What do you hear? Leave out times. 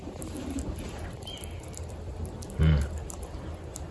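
Gray squirrel chewing and nibbling food: faint, scattered small clicks over a low steady hum.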